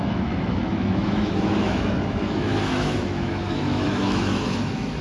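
Dirt-track race car engines running on the track, a steady loud drone of several engines that swells a little around the middle.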